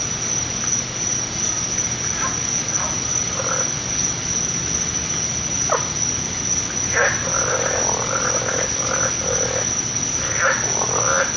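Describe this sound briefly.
Frogs croaking: short calls, some single and some in quick runs.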